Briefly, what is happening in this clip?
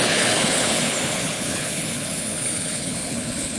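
Small model jet turbine engine running on the ground.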